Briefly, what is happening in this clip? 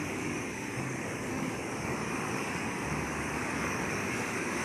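Large ocean waves breaking into surf.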